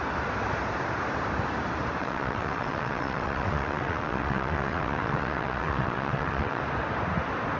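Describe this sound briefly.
Steady road traffic noise from a busy multi-lane city boulevard.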